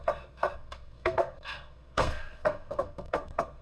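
Typing on a computer keyboard: an uneven run of sharp key clicks, several a second, with one heavier, deeper knock a little past halfway.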